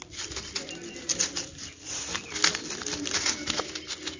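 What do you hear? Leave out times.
A landed fish flopping and thrashing on dry leaves and bamboo litter, making irregular crackling rustles that come in quick clusters.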